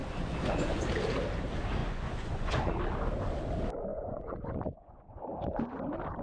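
Wind buffeting the microphone and water splashing alongside the boat. About three and a half seconds in, the sound turns suddenly muffled and dull, with gurgling and bubbling, as water sounds do when heard with the microphone under the surface.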